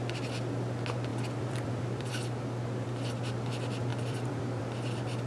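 Marker pen scratching out handwriting in short strokes on a white plastic plant label. A steady low hum runs underneath.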